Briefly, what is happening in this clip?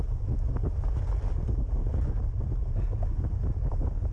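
Wind buffeting the microphone of a camera moving at speed over a snow trail, a loud steady rumble, with many small irregular crackles from travel over packed snow.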